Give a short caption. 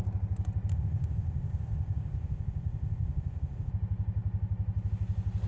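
Kubota RTV utility vehicle's engine running steadily as it drives, a fast, even low pulsing.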